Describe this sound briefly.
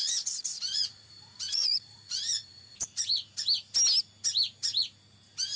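Bird-trapping lure recording of sunbirds, mixing the agitated ('ribut') calls of van Hasselt's sunbird (kolibri ninja) with sogon sunbird calls.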